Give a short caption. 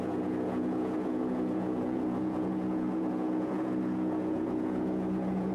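The Spirit of Goodyear blimp's twin piston engines and propellers, heard from inside the gondola as a loud, steady drone of several even tones.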